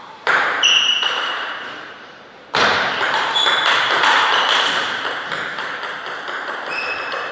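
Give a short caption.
Table tennis ball striking bats and the table, each hit a sharp click with a short ringing ping.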